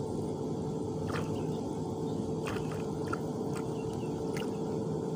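Light rain falling on and around the water: a faint steady hiss with a few scattered sharp ticks of drops landing close by.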